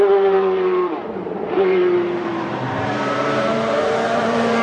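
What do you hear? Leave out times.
Ferrari F430 GT2/GTC race car's 4-litre V8 at racing speed.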